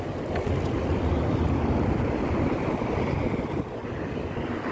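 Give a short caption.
Wind rumbling on the microphone of a phone carried on a moving bicycle, over the steady noise of car traffic on the road alongside.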